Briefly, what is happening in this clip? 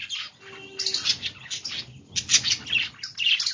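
A flock of budgerigars chirping and chattering, many short high calls overlapping without a break.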